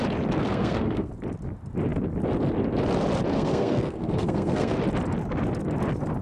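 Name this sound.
wind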